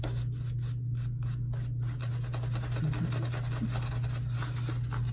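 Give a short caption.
Semogue 2000 boar-bristle shaving brush scrubbing lather into a few days' stubble on the cheeks and chin, a continuous soft bristly rubbing over a steady low hum.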